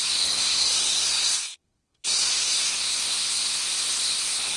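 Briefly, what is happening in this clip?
A 650-watt angle grinder fitted with a chainsaw converter attachment, running at high speed: a steady high-pitched whine over a hiss.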